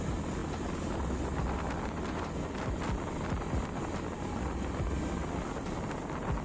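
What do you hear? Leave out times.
Motorcycle cruising at a steady speed, its engine running under loud, even wind noise on the microphone.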